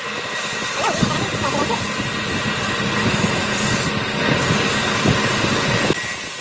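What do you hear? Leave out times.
Wood lathe running with a steady hiss and a thin whine as the spinning workpiece is worked.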